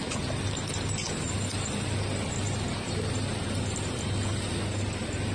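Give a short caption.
Puppies suckling at their mother's teats.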